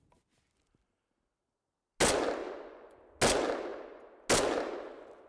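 Three .308 Winchester shots from a Kel-Tec RFB bullpup rifle, fired about a second apart starting a little over two seconds in, each trailing off in a long echo.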